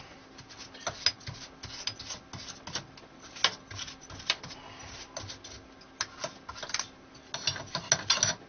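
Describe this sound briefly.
Quick repeated rubbing and brushing strokes as dust is scrubbed off the old valve TV chassis around the picture tube's neck and deflection yoke, coming in runs with short pauses.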